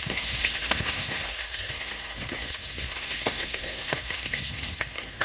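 Freshly washed potato pieces frying in hot mustard oil in a kadai, a steady sizzle with scattered short clicks.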